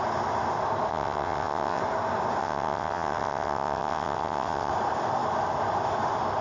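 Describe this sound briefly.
Passenger train running at speed across a steel truss rail bridge, heard from alongside the carriage: a steady, loud rush and rumble of the wheels on the rails.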